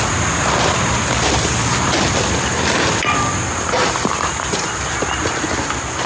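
Footsteps on gravel: a few scattered steps and scuffs.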